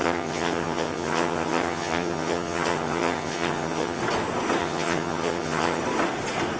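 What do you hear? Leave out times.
600-horsepower Snow-Worthington reciprocating natural gas engine running, a steady rhythmic clatter of evenly repeating knocks.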